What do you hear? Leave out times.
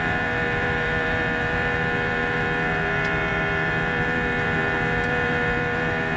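Airbus A321 jet engines at climb power, heard inside the cabin during the climb just after lift-off. The engine noise is steady, with several fixed whining tones over a low rumble.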